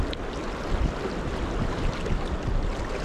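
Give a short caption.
River water rushing steadily through a fast riffle, with uneven low gusts of wind on the microphone.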